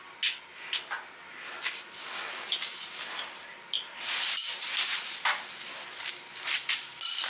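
Workshop handling noises: a string of sharp clicks and knocks, with two short bursts of scraping, rattling clatter about halfway through and near the end.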